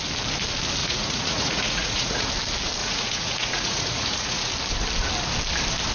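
Heavy rain pouring down onto gravel and pavement: a steady, even hiss of splashing drops.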